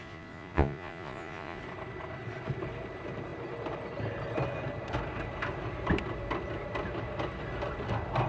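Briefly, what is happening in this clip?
Limited express electric train running, heard from inside the carriage and sped up about five and a half times, so the wheel clicks blur into a fast, dense chatter with a squeal.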